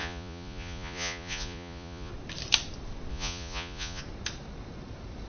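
About eight light clicks and taps spread over a few seconds, the clearest about two and a half seconds in: hands handling a DJI Phantom 3 Professional drone and pressing its battery power button to switch it on.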